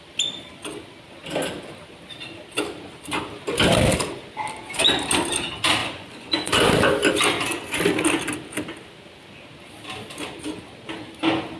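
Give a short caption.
Canaries pecking at a broccoli floret and shuffling on a wire cage floor: irregular clicks, taps and scuffs, with a few brief high peeps.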